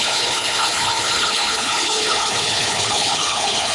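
Seat Leon Cupra 290's turbocharged 2.0-litre four-cylinder engine running hard on a chassis dyno, its pitch sliding slowly and steadily down as the revs fall.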